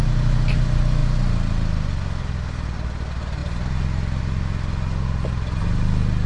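Motor vehicle engine running steadily. Its pitch drops about one and a half seconds in and picks up again about five and a half seconds in, as the vehicle slows and then moves off.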